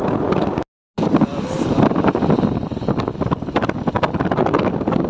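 Wind buffeting the microphone on a moving motorcycle, with its engine running underneath. The sound cuts out completely for a moment about half a second in.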